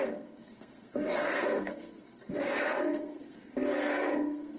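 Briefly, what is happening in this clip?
Single-point threading tool cutting an internal thread in a brass cap on a lathe turned by hand, a rasping scrape with each stroke.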